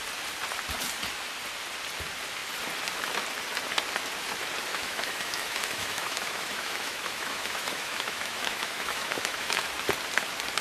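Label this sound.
rain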